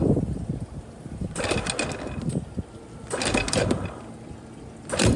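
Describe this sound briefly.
Electric anchor windlass run in a few short bursts, with the steel anchor chain rattling through it.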